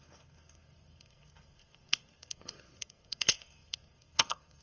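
A raw goose eggshell cracking and crunching as it is pried apart by hand. A scatter of sharp cracks begins about two seconds in, with the two loudest snaps about a second apart in the second half.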